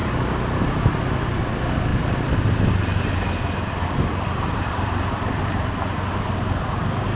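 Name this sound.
road traffic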